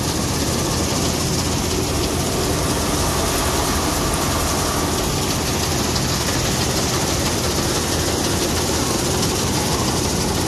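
International Harvester 321 combine harvester running steadily at work, cutting and threshing wheat: a loud, continuous mechanical din with a deep engine drone, heard from the open driver's platform.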